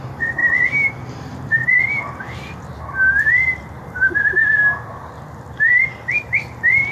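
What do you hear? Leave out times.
A boy whistling bird-like calls: a long string of short, high whistled notes that slide up and down, some grouped in quick runs, made to call birds.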